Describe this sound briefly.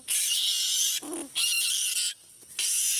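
Large flying foxes (kalong) screeching and squabbling.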